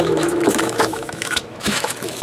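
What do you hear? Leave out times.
Plastic and foil wrapper of a sealed trading-card pack being torn open and crumpled by hand.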